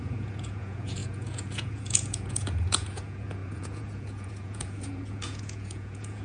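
Fingers handling a small plastic toy figure and its sticker: faint scattered clicks and scrapes, with a short cluster of sharper clicks and a rustle about one and a half to two and a half seconds in, over a low steady hum.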